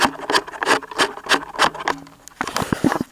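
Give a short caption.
Handling noise from a camera and a hardback book being picked up and moved close together.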